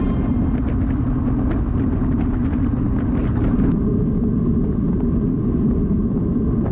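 Wind buffeting the microphone of a bike-mounted Garmin VIRB action camera while riding a road bike at speed, a steady low rumble with faint ticks from the bike and road. The rumble changes character at a cut about three and a half seconds in.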